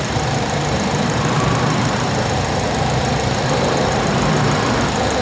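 Holden Captiva's 2.4-litre Ecotec four-cylinder petrol engine idling steadily, heard with the bonnet open.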